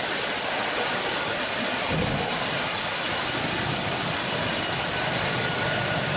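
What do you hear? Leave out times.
Large horizontal band sawmill running, its blade cutting lengthwise through a big hardwood log: a steady hiss with a faint steady whine.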